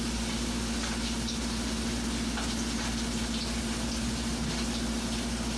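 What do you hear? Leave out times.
Steady low hum, with faint scattered light taps and clicks as a cat bats a small toy across a tiled floor.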